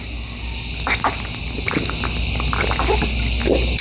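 A man taking a sip of beer from a glass bottle: faint gulps and swallows, with a short click at the very end.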